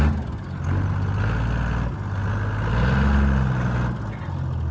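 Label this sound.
truck engine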